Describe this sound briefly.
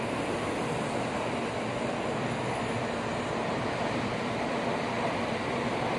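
Tokaido Shinkansen bullet train running through the station at speed without stopping.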